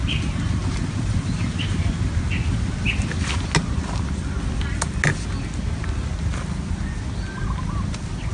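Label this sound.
kitchen utensils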